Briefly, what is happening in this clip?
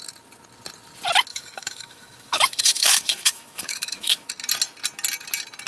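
Metal hand tools clinking and tapping against the engine's fittings, with a few brief ringing clinks, as the gas line fitting is worked in and tightened with a wrench and pliers.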